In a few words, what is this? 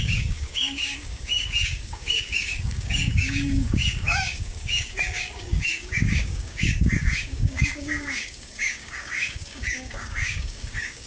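parrot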